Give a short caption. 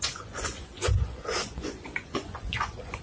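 A person biting into and chewing a lettuce and toast sandwich: irregular sharp mouth clicks, smacks and crunches.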